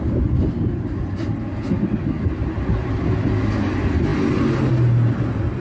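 Street traffic: cars driving past on the road, with one passing close and loudest about three and a half to four and a half seconds in, its engine a low hum over the tyre noise.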